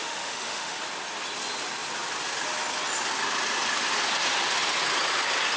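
Street traffic noise growing steadily louder as a pickup truck comes up from behind and draws alongside.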